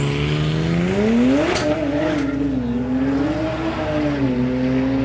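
Twin-turbo Audi R8 V10 engine running at low speed as the car creeps forward. The revs rise briefly about one and a half seconds in, then settle into a slightly wavering fast idle. A high whistle rises over the first second or so, and there is one sharp crack just before the revs peak.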